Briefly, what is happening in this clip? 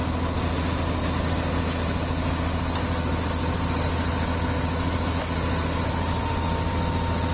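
Concrete mixer truck's diesel engine running steadily at a constant speed, turning the drum while it discharges concrete down the chute.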